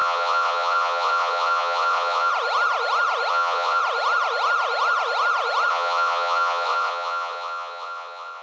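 Emergency-vehicle siren in a fast yelp, its pitch sweeping up and down about three times a second, fading away near the end.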